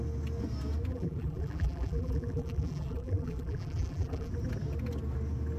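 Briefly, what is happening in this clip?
Ponsse Scorpion harvester's diesel engine and hydraulics running steadily under load, a low rumble with a slightly wavering whine, while the crane and harvester head work the trees with scattered clicks and knocks.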